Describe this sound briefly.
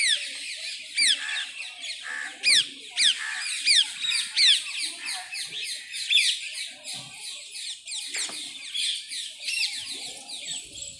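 A chorus of many birds chirping in trees.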